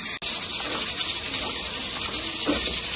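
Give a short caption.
Chopped leafy greens sizzling in a hot pan while a wooden spoon stirs them, with faint scrapes against the pan.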